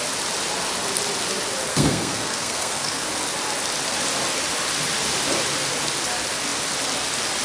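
Heavy rain pouring down steadily on parked cars, with a single short low thump about one and a half seconds in.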